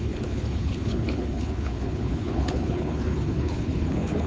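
Steady low outdoor rumble with a few faint clicks, and no speech.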